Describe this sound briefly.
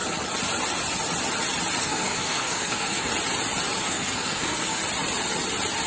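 Small waterfall running full after rain, pouring from a wooden chute and splashing onto rock below in a steady rush.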